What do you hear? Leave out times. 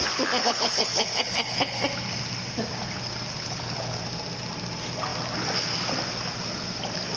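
Pool water splashing as a Doberman puppy paws at a floating balloon and wades through the shallows.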